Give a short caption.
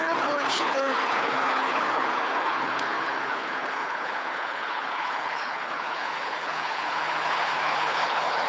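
Road traffic by a wide city street.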